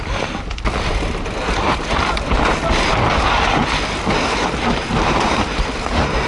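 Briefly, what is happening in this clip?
Rockrider AM100S mountain bike rolling down a loose dirt trail: tyre noise over the ground with frequent short clicks and rattles as it goes over bumps.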